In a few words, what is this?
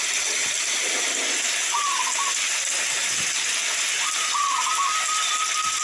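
zebra dove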